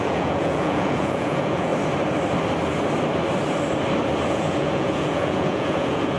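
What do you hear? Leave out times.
Moscow metro train pulling away and running at speed.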